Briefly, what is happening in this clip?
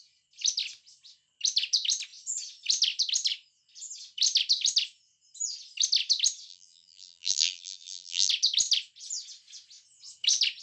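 Bar-winged prinia (ciblek) singing.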